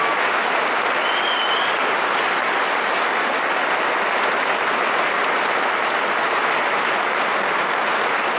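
Audience applauding steadily in a concert hall, dense continuous clapping.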